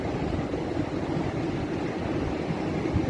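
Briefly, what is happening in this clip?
Strong wind buffeting the microphone over the steady rush of heavy surf.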